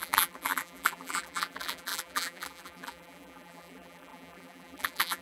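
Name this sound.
stone grinding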